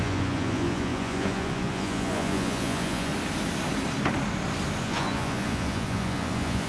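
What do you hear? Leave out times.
Diesel engine of a Daewoo crawler excavator running under load as it digs and swings, its pitch rising a few times as the hydraulics take the strain. Steady road-traffic noise runs underneath.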